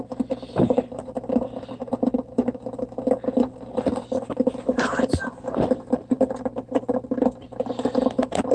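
Liquid heating in a 2000 ml borosilicate flask on an electric hot plate, ticking and crackling irregularly as it nears the boil, over a steady low electrical hum.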